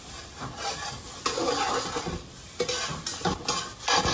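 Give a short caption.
Slotted metal spatula scraping and stirring chopped onion and garlic in olive oil around a metal frying pan, in irregular strokes with a few louder scrapes. The onion is being softened over low heat without browning.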